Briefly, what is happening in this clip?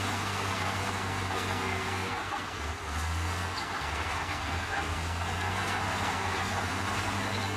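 Komatsu crawler bulldozer's diesel engine running under load while pushing rock and dirt. The low engine note dips and rises again several times.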